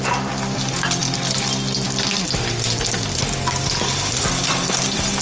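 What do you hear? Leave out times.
Chopped onion sizzling as it is tipped into hot oil with whole spices in a kadhai, with many short clicks as pieces drop onto the pan.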